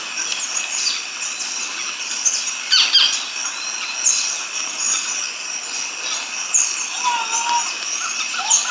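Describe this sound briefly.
Wild birds calling.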